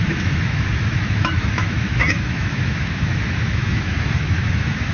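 A few small clicks and clinks from a mug being handled, about one and a half to two and a half seconds in, over a steady outdoor hiss.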